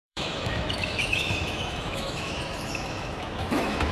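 Basketball being dribbled on a hardwood court, with thumps of the ball, short sneaker squeaks and voices echoing in the gym. It starts after a brief silent gap.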